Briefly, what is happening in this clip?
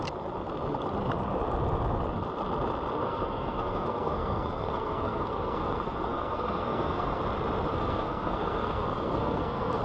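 Steady rush of wind on the microphone and the rumble of a drift trike's wheels on asphalt at downhill speed, heard from the trike itself.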